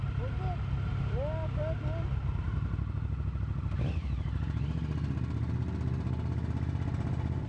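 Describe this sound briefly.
Motorcycle engine running steadily at road speed, heard from the bike being ridden.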